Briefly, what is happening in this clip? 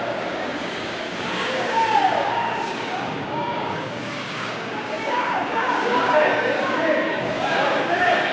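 Ice arena noise during a youth hockey game: high-pitched shouts and calls from players and spectators, with thuds from sticks, puck and boards, all echoing in the rink.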